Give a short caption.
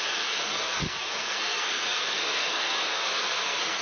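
Dyson Supersonic hair dryer running steadily with its wide-tooth comb attachment, an even airy hiss as it blows through the hair.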